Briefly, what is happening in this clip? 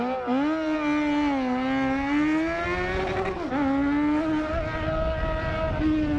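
Yamaha XJ6's 600 cc inline-four running very loud through a bare exhaust pipe with no muffler, as the bike rides off.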